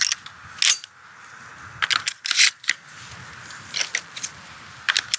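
Cartridges being pushed into the magazine of a Browning Maxus semi-automatic shotgun and the gun being handled: a series of sharp metallic clicks, in small clusters near the start, one and a half to two and a half seconds in, and again near the end.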